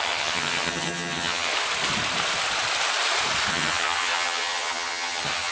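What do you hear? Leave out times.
Water running fast down a narrow lined channel on a mountainside, a steady rushing and splashing flow.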